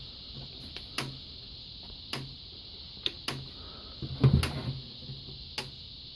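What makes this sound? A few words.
electric fence charger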